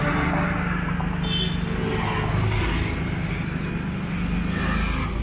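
Proton Satria Neo's 1.6-litre Campro CPS four-cylinder engine running steadily with the car standing still, on a Wing standalone ECU.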